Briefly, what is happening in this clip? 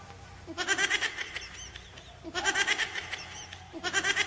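A clown's exaggerated comic crying.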